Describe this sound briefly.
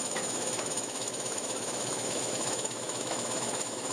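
English Electric Class 20 diesel locomotive on the move, its eight-cylinder engine running steadily with its characteristic clattering 'chopper' beat over the sound of the wheels on the rails.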